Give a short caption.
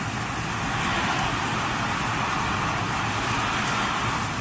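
Typhoon wind blowing hard with surf breaking against a seawall: a continuous rushing noise that swells several times in gusts.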